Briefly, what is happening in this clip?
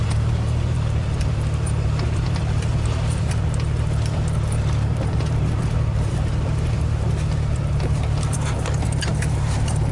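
Vehicle engine and cab noise heard from inside while driving a rough, muddy dirt track, a steady low hum whose pitch shifts a few times. Occasional short clicks and rattles over it.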